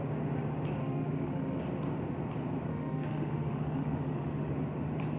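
Steady drone of a ship's machinery and ventilation on an enclosed vehicle deck, with a strong low hum. A few sharp knocks from the basketball game stand out over it.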